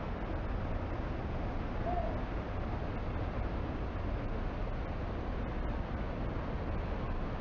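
Steady rushing roar of a large waterfall in heavy flood, mixed with wind buffeting the microphone; the sound cuts in abruptly a moment after the start.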